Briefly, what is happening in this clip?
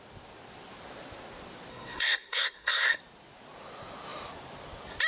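Recorded rabbit calls.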